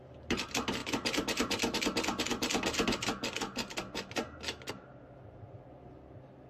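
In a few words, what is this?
shop press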